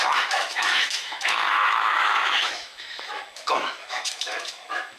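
A dog making growling and whimpering play noises, with one longer growl about one and a half seconds in and many short scuffling clicks around it.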